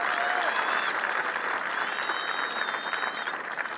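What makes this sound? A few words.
applause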